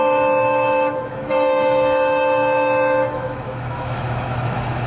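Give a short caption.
Indian Railways WDP4D diesel locomotive approaching. Its multi-note horn sounds four long blasts in two pairs, and its EMD two-stroke engine drone grows louder.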